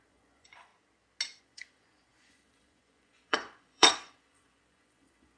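Cutlery clinking against a dish about five times as bites of cake are taken, the two loudest clinks close together about three and a half seconds in.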